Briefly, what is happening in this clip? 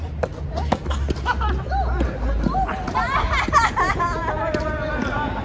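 Soft tennis rally: several sharp hits of rackets on the soft rubber ball and the ball bouncing.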